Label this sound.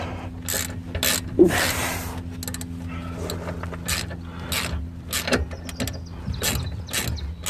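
ratchet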